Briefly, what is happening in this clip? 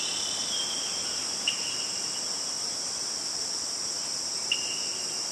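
Steady high-pitched insect chorus in woodland.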